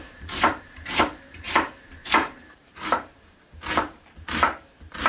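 Kitchen knife slicing an onion thin and striking a wooden cutting board. There are about nine evenly paced cuts, a little over one a second.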